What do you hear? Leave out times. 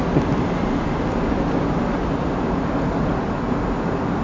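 Steady rumble of city street traffic.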